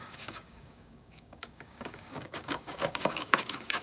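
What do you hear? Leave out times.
Scissors cutting into the plastic packaging of a typewriter ribbon cartridge.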